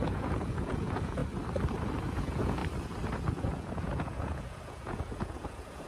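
Motorcycle riding at speed, with wind buffeting the microphone over the low, steady rumble of engine and road.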